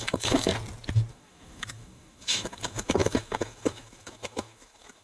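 Clear plastic shrink wrap being torn and peeled off a sealed trading-card box, crinkling in two short spells of crackles.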